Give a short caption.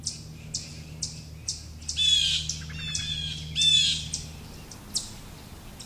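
Woodland songbirds calling.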